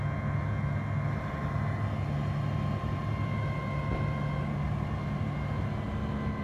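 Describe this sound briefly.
Diesel engine of a 2007 Peterbilt 340 crane truck running steadily.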